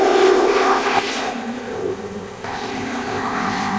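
Single-seater hillclimb racing car passing close under power, its engine note held high, then falling steadily in pitch and getting quieter as it goes away and slows for the next bend.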